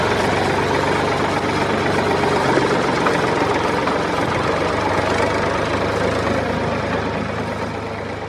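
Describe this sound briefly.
Engine sound.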